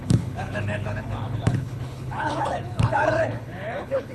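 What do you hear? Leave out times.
A volleyball being struck by players' hands and forearms in a rally.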